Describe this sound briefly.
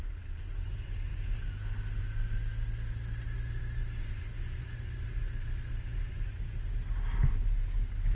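Motorcycle engine running as the bike rides along, its pitch rising and falling with the throttle and gear changes.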